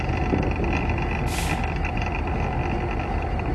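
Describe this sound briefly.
Alaska Railroad diesel locomotive running along the line.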